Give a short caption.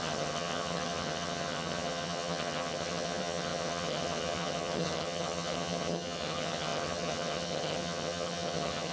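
Household vacuum cleaner running steadily with a constant whine, its hose sealed to the surfski's hull to suck a new rudder line through. A few faint knocks from handling the hose and tape.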